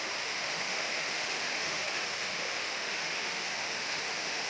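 Rushing water from a heavy downpour and floodwater flowing through a street: a steady, loud, even rush.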